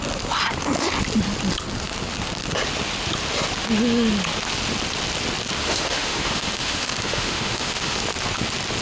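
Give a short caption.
Small octopuses sizzling and crackling on a hot rock over a wood fire, a steady hiss.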